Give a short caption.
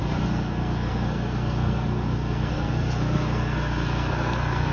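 Small 6 hp outboard motor running at a steady speed, driving an inflatable dinghy, with wind on the microphone and water rushing past the hull.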